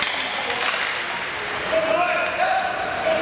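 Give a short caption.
Ice hockey play in an indoor rink: sharp clacks of sticks and puck on the ice and boards.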